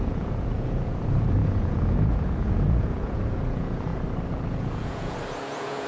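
Outboard motor of a long wooden river canoe running, heard from aboard as a steady low drone with some water noise. Its pitch wavers a little in the middle. About five seconds in, the deep drone drops away and a fainter, thinner hiss remains.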